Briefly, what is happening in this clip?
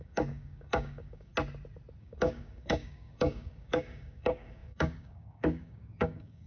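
Machete blade chopping into a green bamboo pole.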